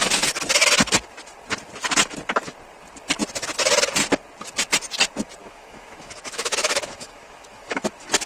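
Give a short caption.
Hand work on a recliner armchair's frame and metal mechanism.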